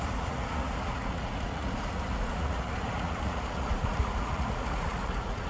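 Truck-mounted mobile crane's diesel engine running steadily: a low, even rumble.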